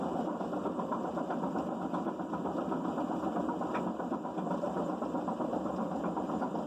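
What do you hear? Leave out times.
Maytag MCT front-loading washing machine running a wash, with a loud, steady mechanical noise from the drum: the sign of a failed drum bearing.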